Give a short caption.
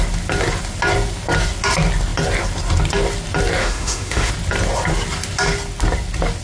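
Shrimp frying with onion in a hot nonstick pan, sizzling steadily, while a wooden spatula stirs and tosses them with frequent clicks and knocks against the pan.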